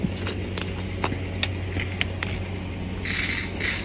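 Small plastic diamond-painting drills poured into a plastic tray, a brief rattle about three seconds in. Faint clicks of the tray and pot being handled come before it.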